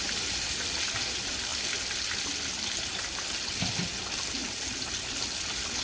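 Whole catfish, coated in seasoned fish-fry breading, frying in a pan of hot oil: a steady sizzle.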